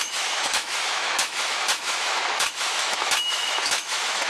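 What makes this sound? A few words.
pistol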